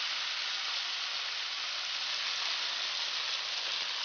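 Hot ghee with fried garlic sizzling as it is ladled over rice: a steady, loud hiss.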